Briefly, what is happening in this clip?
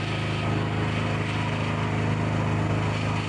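Firewood processor's power unit running steadily with an even engine-like hum.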